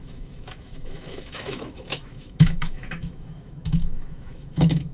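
Typing on a computer keyboard: irregular key clicks, with a few heavier knocks from about halfway through.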